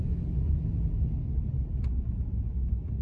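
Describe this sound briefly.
Car driving, heard from inside the cabin: a steady low rumble of engine and tyre noise.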